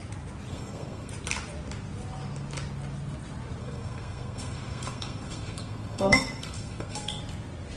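Mukbang eating sounds while working through steamed shrimp: quiet chewing and sucking, with light clinks of chopsticks and a spoon against a glass bowl. A short, louder pitched sound comes about two-thirds of the way through, and a steady low hum runs underneath.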